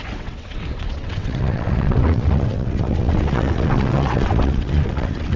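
Wind buffeting the microphone and mountain bike tyres rolling over a dirt and leaf-strewn trail at speed, with rattles and knocks from the bike over rough ground. It gets louder over the first couple of seconds.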